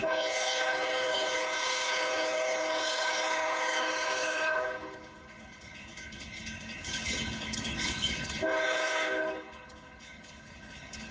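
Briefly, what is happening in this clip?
Union Pacific GE AC4400CW diesel locomotive blowing its horn for a grade crossing in the standard pattern.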